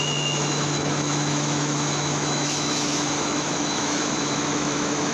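CRRC Changchun electric multiple unit (KLIA Ekspres train set) departing, giving a steady electrical hum and whine with a lower tone joining about a second in. A short hiss sounds about two and a half seconds in.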